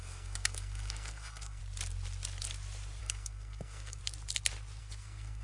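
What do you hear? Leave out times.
Jerusalem artichoke tubers and roots being pulled and broken out of loose soil by gloved hands: scattered snaps, crackles and rustles of roots tearing and soil crumbling, over a low rumble.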